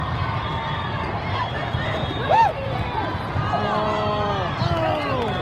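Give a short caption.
Sneakers squeaking on an indoor sport court and a volleyball being struck during a rally, over a steady hum of many voices in a large hall.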